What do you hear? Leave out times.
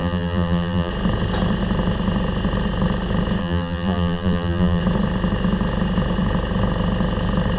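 Diesel engine powering a circle sawmill, running steadily at an even speed with no cut being made.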